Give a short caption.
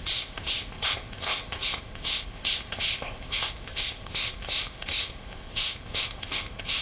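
Pump spray bottle of EPRES bond repair treatment spritzing a mist onto dry hair.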